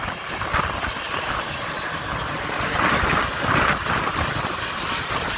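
Jet engines of a twin-engine widebody airliner on approach with its gear down, passing low overhead. A steady rushing roar swells about three seconds in as the aircraft goes over.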